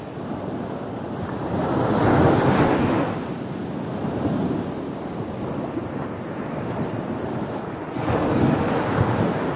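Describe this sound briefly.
Small ocean waves breaking and washing up a sandy beach. The surf swells and fades.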